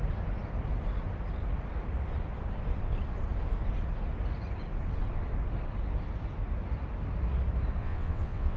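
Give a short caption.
Steady outdoor ambience: wind rumbling on the microphone over a distant hum of town traffic.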